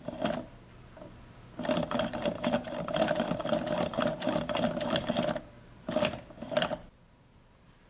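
Plastic Play-Doh Hulk Smashdown toy's arms swinging up and down as its head is pressed, a clattering plastic mechanism. A few separate strokes come first, then a continuous rapid rattle from about one and a half seconds in until about six, then two last strokes.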